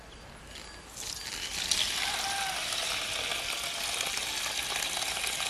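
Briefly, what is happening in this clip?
Water running from an outdoor standpipe tap and pouring onto leafy greens in a plastic basin as they are rinsed by hand.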